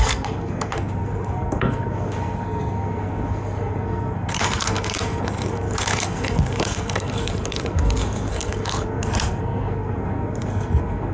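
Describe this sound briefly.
Kitchen knife cutting through the crisp baked crust of a leek börek in a glass baking dish lined with parchment paper.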